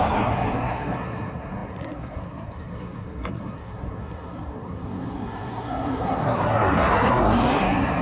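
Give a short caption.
Road traffic noise: cars passing one after another on a two-lane highway, each a whoosh of tyres and engine that swells and fades. About six go by.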